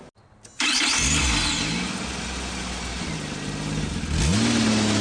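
A car engine starting and revving up, then running at a steady pitch; about four and a half seconds in it revs up again and holds at a higher, louder pitch.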